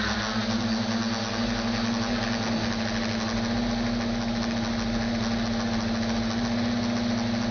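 Tricopter's electric motors and propellers running at a steady pitch while it flies, recorded by a camera mounted on the craft, with a constant hiss over the top. Near the end the steady note breaks up and wavers.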